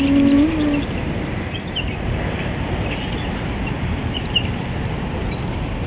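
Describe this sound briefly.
Many short, high chirps of small birds over a steady outdoor background noise.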